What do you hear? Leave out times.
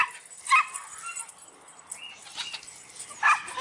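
Chickens clucking and squawking over and over, alarmed by a dog chasing them.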